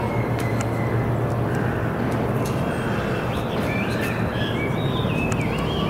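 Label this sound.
ambience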